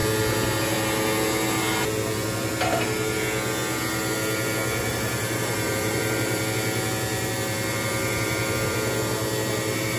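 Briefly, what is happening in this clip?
Automatic three-blade CNC ceramic tile cutting machine running, its electric blade motors giving a steady hum.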